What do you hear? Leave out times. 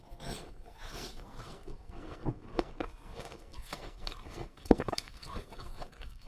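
Frozen ice mixed with passion fruit being bitten and chewed close to a clip-on microphone: a dense, continuous run of crisp crunches and crackles.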